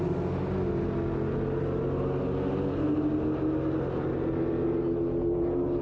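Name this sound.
truck engine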